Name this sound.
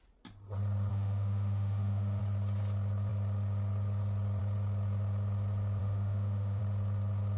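friction tester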